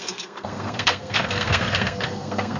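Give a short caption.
Small electric concrete mixer running, its drum tumbling dry ground rabbit-feed mix with hay meal in it, making a rapid rattling clatter.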